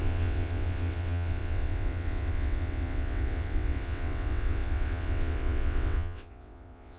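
Motorcycle riding at speed, its engine mixed with heavy wind rush on the microphone. About six seconds in it cuts off abruptly to a much quieter background.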